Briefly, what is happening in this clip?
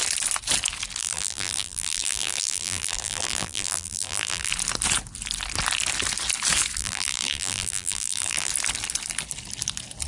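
Clear slime packed with small plastic duck charms being squeezed, kneaded and pulled apart by hand: a dense, continuous run of crackles, clicks and sticky pops.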